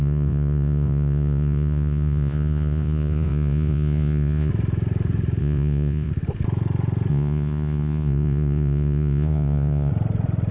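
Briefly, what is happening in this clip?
Small motorcycle engine running steadily while riding along a dirt road.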